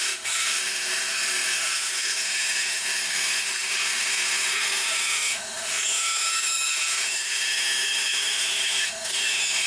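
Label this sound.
lathe turning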